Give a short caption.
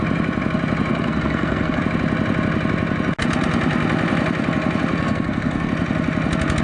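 Single-cylinder diesel engine of a two-wheel walking tractor running steadily under load as it drags a loaded trailer through deep mud.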